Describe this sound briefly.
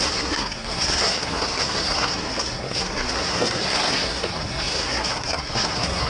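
Steady rush of river water at the bank, with scattered small clicks and splashes.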